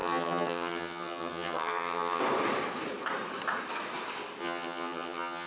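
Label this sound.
bowling pins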